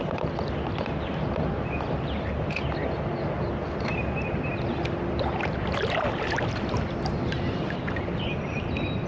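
A few sharp clicks and knocks from handling a spinning rod and reel aboard a plastic fishing kayak, with a quick cluster of clicks about six seconds in, over a steady open-air background.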